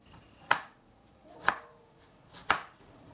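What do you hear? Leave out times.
Chef's knife chopping diced potato on a wooden cutting board.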